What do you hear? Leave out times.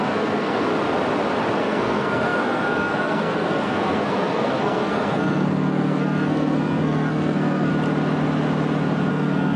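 Stationary electric locomotive's cooling blowers and auxiliary machinery running steadily, with a constant high whine.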